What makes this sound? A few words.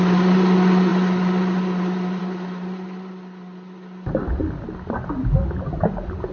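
cement mixer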